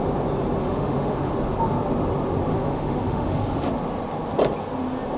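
Steady road and engine noise inside a moving car, as picked up by a dashcam, with one short sharp knock about four seconds in.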